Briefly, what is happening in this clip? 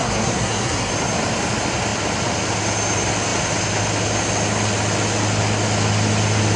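Diesel engine of a Ford Super Duty bucket truck running steadily, powering the hydraulics of its ETI aerial boom as the boom moves.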